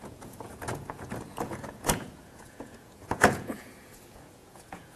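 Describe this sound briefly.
Plastic push clips being pried and pulled out of a car's plastic underbody splash shield: irregular sharp clicks and knocks with light plastic rattling between them.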